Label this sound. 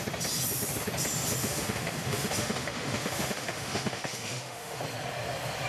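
freight train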